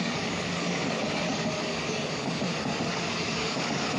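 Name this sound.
train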